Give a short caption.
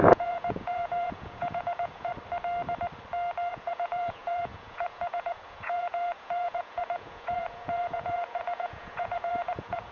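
Morse code (CW) from a low-power amateur radio transceiver on 40 metres: a single steady-pitched beep keyed on and off in dots and dashes, the operator's sidetone as he sends a 599 signal report, his name and his location.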